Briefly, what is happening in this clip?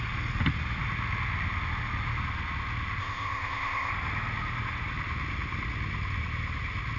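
Steady road and wind noise from a moving vehicle, with a constant low rumble.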